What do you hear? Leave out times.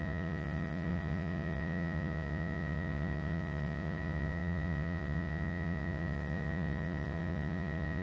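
Tour helicopter in steady cruise, heard from inside the cabin: a constant low drone with a steady high whine over it, unchanging throughout.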